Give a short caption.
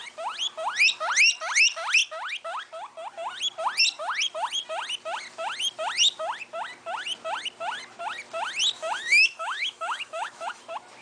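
An animal's call.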